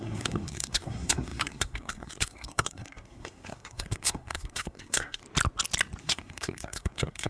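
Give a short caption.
Close-miked gum chewing: rapid wet clicks and smacks of the mouth.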